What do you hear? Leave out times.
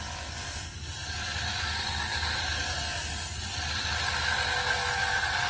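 Small wood lathe running while a hand-held turning tool cuts a spinning wooden pen blank: a steady motor hum under a constant hiss of shavings being cut.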